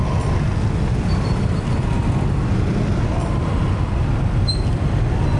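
Busy street traffic heard from a moving bicycle: motorcycles and motorized tricycles running close by, under a steady low rumble.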